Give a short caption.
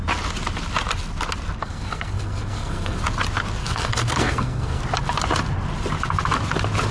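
Aluminum cans and trash being gathered up.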